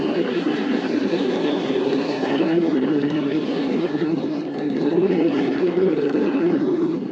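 RC scale crawler truck driving over a dirt trail, its electric motor and geared drivetrain running steadily with a whine that rises and falls with the throttle.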